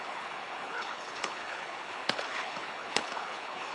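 A futsal ball being kicked: three sharp, short kicks a little under a second apart, over steady open-air background noise.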